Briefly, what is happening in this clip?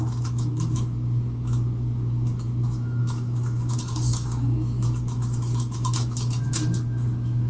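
Typing on a computer keyboard: quick runs of key clicks with short pauses, over a steady low hum.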